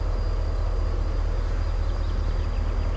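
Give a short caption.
Steady low rumble of a slow-moving freight train, heard from on board, with a faint steady high-pitched whine.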